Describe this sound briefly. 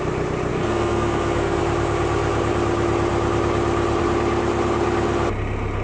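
Narrowboat diesel engine running steadily at low revs, its sound shifting abruptly a few times.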